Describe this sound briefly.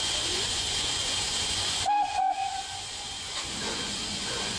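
Steam locomotive standing and hissing steam.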